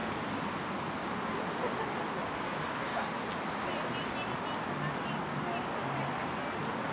Queens University, Belfast, UK - Queens University Belfast-Exit Strategies Summer 2021
Recording of locals and tourists visiting the front of the Lanyon Building at Queen’s University Belfast. In the distance, there is a photographer instructing a bridge and groom for certain poses to take in front of the building. There is vehicle traffic in the background and moments of the pedestrian cross lights being activated.